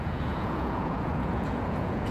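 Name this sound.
traffic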